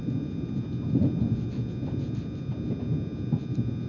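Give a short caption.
Low rumble of a moving passenger train heard from inside the carriage, its wheels running on the rails, swelling and easing unevenly with occasional small knocks.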